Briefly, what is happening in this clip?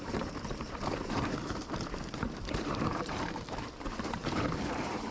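Mountain bike descending a rough, rocky trail: dense rattling and clattering as the tyres hit rocks and the bike shakes, over a constant rush of air noise.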